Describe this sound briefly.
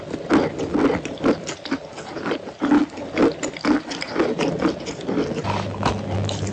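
Wet chalk being chewed and crunched close to the microphone.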